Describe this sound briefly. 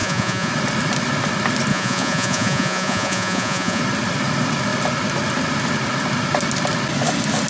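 Rice frying in hot oil in a nonstick skillet: a steady sizzle.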